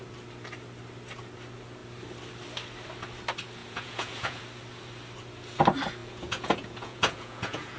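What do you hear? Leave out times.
RCA microwave oven running a popcorn cycle with a steady low hum, scattered with a few sharp clicks.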